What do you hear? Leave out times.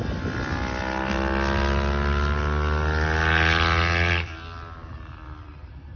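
Racing motorcycle engine heard from the trackside, its pitch climbing steadily as the bike accelerates.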